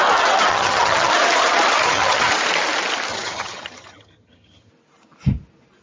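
Studio audience applauding, dying away about three and a half seconds in. A brief low thump comes near the end.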